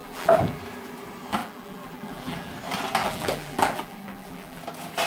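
Handling noise as items are moved on the table: a sharp click about half a second in, a few softer taps after it, and a brief rustle near the end, over a faint steady hum.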